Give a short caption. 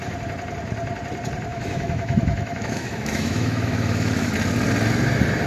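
Landmaster LM650 UTV's 653 cc engine idling.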